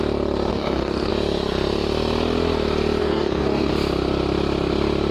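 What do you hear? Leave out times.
450 cc quad bike (ATV) engine running under way, its pitch rising and falling with the throttle.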